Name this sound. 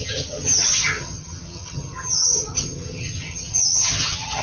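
animal call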